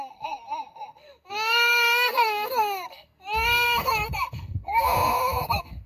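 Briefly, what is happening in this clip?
A young child crying in long, high-pitched wails, three drawn-out bouts with softer whimpers between the first two and a short break before the last.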